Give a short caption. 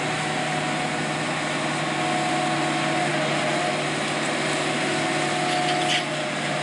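Heavy diesel farm machinery running steadily: a Case IH Steiger 620 Quadtrac tractor working a Kinze grain cart, whose auger is unloading shelled corn into a semi trailer.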